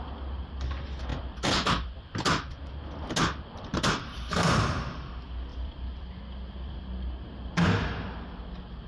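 Sharp metal knocks from tools at work on a car's front suspension: five in quick succession between about one and a half and four and a half seconds in, and one loud knock near the end, over a steady low hum.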